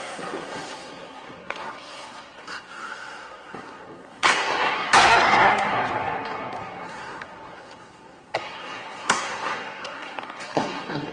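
Ice hockey shots in a rink: sharp cracks of sticks slapping pucks and pucks striking, with skates scraping the ice between. The loudest hit comes about five seconds in and rings on for about two seconds; more cracks follow near the end.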